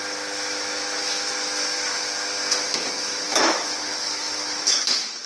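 Lavazza hybrid espresso machine's pump running steadily with a hiss while an espresso shot is brewing, shutting off about four and a half seconds in. A few sharp clicks, the loudest a little after halfway and another just as the pump stops.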